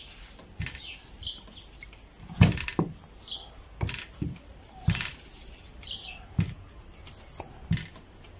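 A glass bottle used as a rolling pin knocking and rolling on a wooden cutting board, giving irregular dull thumps, the loudest about two and a half seconds in. Small birds chirp now and then in the background.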